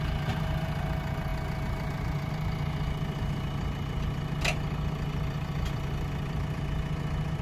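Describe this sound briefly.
JCB 3DX backhoe loader's diesel engine running steadily.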